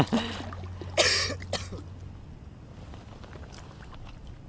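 Shallow water splashing as a released fish kicks away from the wader's hand: one splash at the very start and a shorter, sharper one about a second in, then only a steady low rumble.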